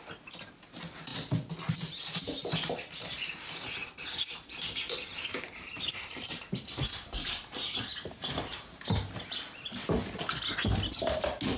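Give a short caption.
Shiba Inus' claws clicking and pattering on wooden stairs as the dogs move about. The taps are irregular.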